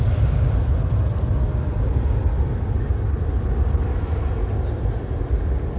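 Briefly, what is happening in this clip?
Jet airliner's engines at takeoff thrust, a loud low rumble.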